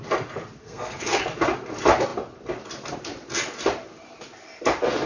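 Scattered light clicks and taps at an irregular pace, with quiet gaps between them.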